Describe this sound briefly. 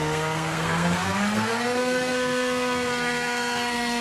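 Engine running and being revved: its pitch climbs and holds high several times, dropping back between revs.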